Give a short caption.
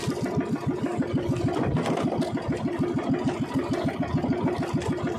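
Small engine of a motorized outrigger boat (bangka) running steadily under way, an even rapid putter.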